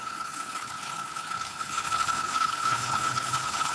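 Marx prewar single-reduction toy train motor running a locomotive on track, with a steady high tone over a rough noise; it "sounds like a lawnmower". Its armature shaft is rusted thin and slops around in the brush plate, with the bearing surface gone.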